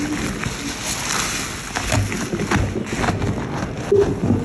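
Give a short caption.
Wet sponge loaded with white cleaning paste being squeezed and pressed into foamy soapy water: irregular squelching and crackling of suds, with many small wet pops.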